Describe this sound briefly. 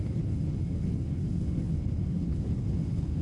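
Steady low rumble inside the cabin of a Boeing 767-300 taxiing, its jet engines running with a faint high whine above the rumble.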